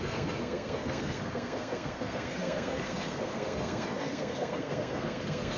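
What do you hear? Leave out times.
Loaded railroad flatcars of a freight train rolling past close by: a steady, loud rumble of steel wheels on the rails, with scattered sharp clicks from the wheels and trucks.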